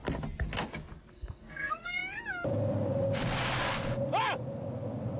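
A few sharp knocks, then a cat's wavering meow about two seconds in. After a cut, a kitten gives a breathy hiss and a short high meow over a steady hum.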